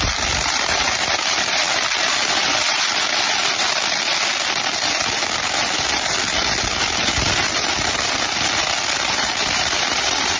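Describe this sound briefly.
Ground fountain firework spraying sparks.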